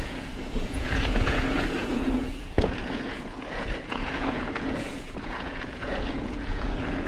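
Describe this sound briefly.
Mountain bike rolling fast down a dirt singletrack: knobby tyres on dirt and rock, with a steady low hum, occasional sharp rattles and knocks from the bike, and wind buffeting the microphone.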